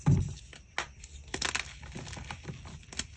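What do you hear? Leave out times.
Hands crushing a dyed gym chalk block: sharp cracks and crunches as the block snaps, with soft crumbling and gritty rustling of the powder between.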